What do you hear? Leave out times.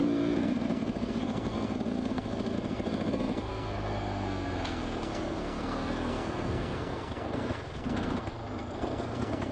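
Dirt bike engine being ridden over a trail, its pitch rising and falling with the throttle.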